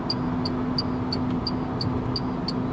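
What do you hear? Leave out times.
Inside a Renault Zoe electric car at highway speed.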